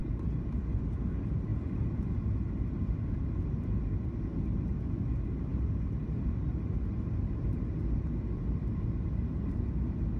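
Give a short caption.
Steady low roar of engines and airflow inside the cabin of a Boeing 737-800 on approach with flaps extended.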